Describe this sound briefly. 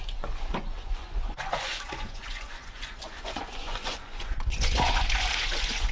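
Water splashing and sloshing in a large metal basin of live snakes, in several separate bursts, over a steady low rumble.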